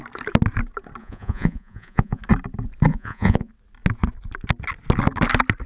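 Water splashing and sloshing around a GoPro camera in its waterproof housing as it is dunked through an ice-fishing hole, with many irregular sharp knocks and clatters on the housing that die away near the end.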